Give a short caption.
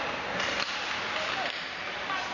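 Ice hockey play in an echoing rink.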